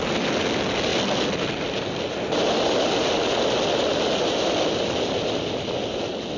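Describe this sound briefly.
Motorcycle riding through city traffic, heard from a helmet camera: rush of wind over the microphone with the engine running underneath.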